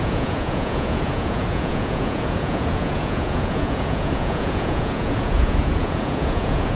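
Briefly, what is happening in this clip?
Thompson Falls waterfall and the rapids below it: a loud, steady rush of falling and tumbling water.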